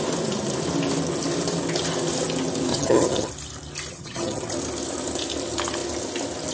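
Kitchen tap running steadily into a stainless-steel sink. There is a single sharp knock about two and a half seconds in, and the flow sounds quieter for about a second just after it.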